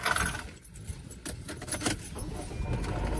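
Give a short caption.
Car seat belts being pulled out and buckled: belt webbing sliding, metal latch plates clinking and clicking into their buckles, mixed with the rustle of people shifting in their seats.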